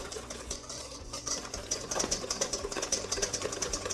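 Wire balloon whisk beating egg yolks with warm milk and olive oil in a stainless steel bowl: quick, even strokes, several a second, the wires clicking and scraping against the metal as the mixture is emulsified.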